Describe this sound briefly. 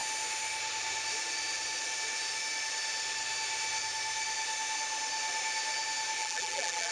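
Steady high-pitched machine whine over a hiss, unchanging throughout, from the powered-up Boeing 737 running the hydraulics that move its thrust reversers.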